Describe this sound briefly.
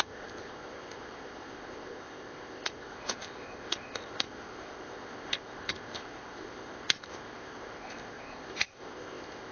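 Quartzite being flintknapped, stone struck on stone: about a dozen sharp, irregularly spaced clicks, some in quick pairs, over a steady background rush.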